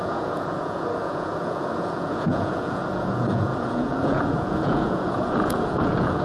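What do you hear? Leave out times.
Heard inside the rear car of an R62A subway train pulling away from a station: a steady running noise.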